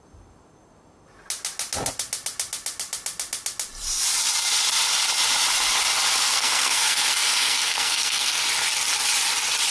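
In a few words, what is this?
sizzling sauce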